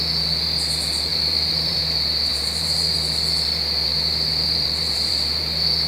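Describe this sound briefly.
Insect chorus: a steady, high cricket trill.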